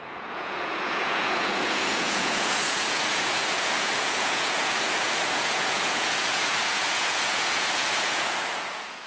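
E5 series Shinkansen coupled to an E6 series set passing at about 265 km/h: a rising rush as the train arrives, then a loud steady rush of air and wheel noise for about seven seconds, dropping away quickly near the end as the tail goes by.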